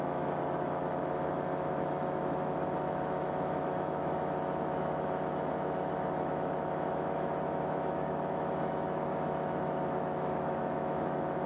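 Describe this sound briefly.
Powered paraglider's paramotor engine and propeller running steadily at cruise.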